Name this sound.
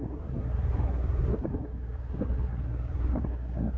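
car engine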